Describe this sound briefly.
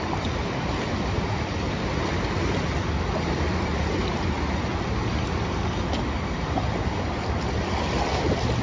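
Sea surf washing steadily, with some wind on the microphone.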